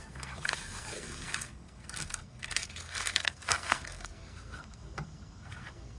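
Blue painter's tape being peeled off a drilled brake rotor and crumpled: crackling, tearing bursts about half a second in and again, louder, around two and a half to three and a half seconds in.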